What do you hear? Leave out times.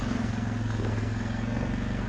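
Off-road vehicle's engine running on a trail, its pitch rising and falling.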